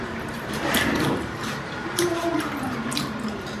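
Close-up eating sounds: fingers squishing rice and pork with rayo saag together and mouths chewing, with scattered wet smacks and clicks.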